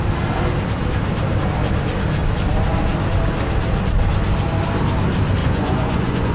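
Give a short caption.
Damp ground rice flour being sifted through a plastic sieve shaken over a steel plate: a steady soft rubbing and pattering of flour against the mesh and onto the metal.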